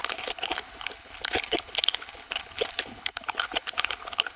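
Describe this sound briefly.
Stones clicking and knocking against one another as they are set by hand into wet cement, with short gritty scrapes. The clicks come irregularly and many at a time.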